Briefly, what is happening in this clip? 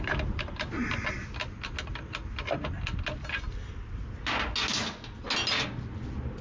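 Irregular metallic clanks, clicks and short scrapes of rear drum-brake parts (brake shoes and their hardware) being handled and fitted onto the backing plate.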